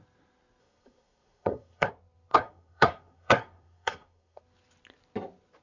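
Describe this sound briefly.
Sharp hammer blows on wood.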